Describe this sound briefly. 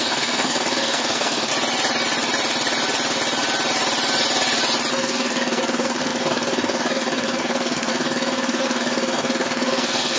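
Engine-driven circular sawmill running continuously while its large blade rips timber lengthwise into planks.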